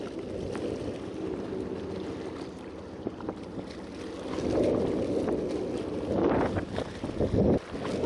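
Wind buffeting the microphone, rising in gusts about four and a half seconds in and again near the end.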